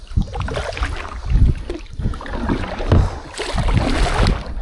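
Irregular knocks and bumps on a kayak's hull and gear while a hooked peacock bass is being fought from it. The loudest knock comes about three seconds in, followed by a short rushing noise.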